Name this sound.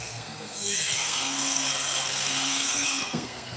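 power tool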